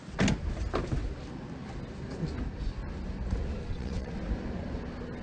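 A car door slams shut, followed about half a second later by a smaller knock. Then the steady low rumble of a car running is heard from inside the cabin.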